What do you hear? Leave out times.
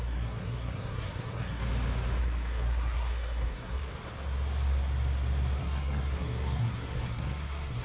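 Road traffic on the road below.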